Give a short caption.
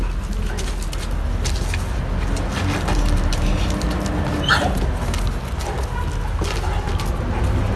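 Two Dogo Argentinos play-fighting, with growling and the scuffle of their paws on concrete.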